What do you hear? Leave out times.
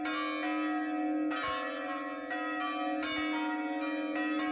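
Plenum of the church's five swinging bronze bells rung together in retrograde swing, heard at close range inside the belfry.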